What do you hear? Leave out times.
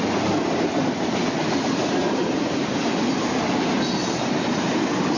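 Freight train boxcars rolling past close by: a steady, loud rumble and clatter of steel wheels on the rails, with brief high wheel squeals now and then.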